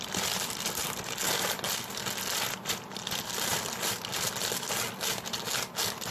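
Clear plastic zip bag crinkling as a squishy foam toy inside it is handled and squeezed, a dense irregular run of crackles.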